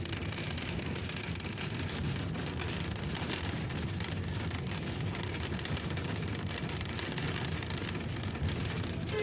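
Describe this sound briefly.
Steady road and engine noise inside a moving bus's cabin.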